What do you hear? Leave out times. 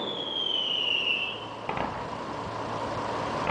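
Aerial fireworks display.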